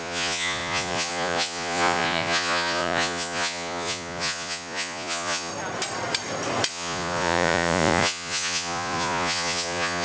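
Metal teppanyaki spatula and knife clanging and tapping against each other and on the steel griddle in a fast, irregular clatter of sharp metal clicks, several a second.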